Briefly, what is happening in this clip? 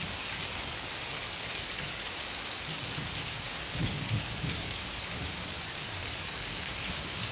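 Heavy rain pouring steadily, a dense hiss of drops on stone paving and foliage.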